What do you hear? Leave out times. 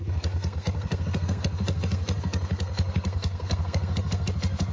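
Street-tuned motorcycle engine running through an aftermarket exhaust.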